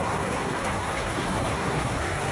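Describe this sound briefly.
Shallow forest stream running over rocks, a steady rush of water that grows slightly louder.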